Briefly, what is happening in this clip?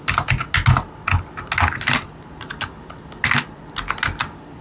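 Computer keyboard keys clicking in short, irregular runs of typing.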